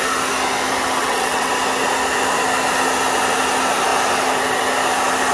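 Hair dryer blowing steadily on wet acrylic paint, an even rush of air with a faint low hum beneath it.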